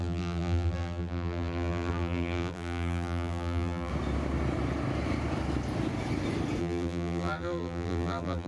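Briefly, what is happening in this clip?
Heavy diesel trucks driving past on a busy road, their engine and tyre noise a steady low rumble.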